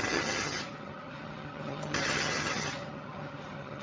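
Gasless flux-core MIG welding arc crackling in two short bursts, each under a second, about a second apart: thin hollow steel being stitch-welded in stages so it does not burn through. A steady hum runs underneath.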